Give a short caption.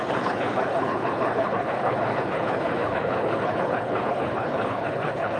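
Model steam train running past on layout track.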